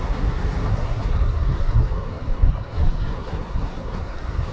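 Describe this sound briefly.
Fire-rescue truck's diesel engine running on the station apron, swelling louder a few times as it is revved. A falling whine sounds early on, and a steady whine continues over the engine.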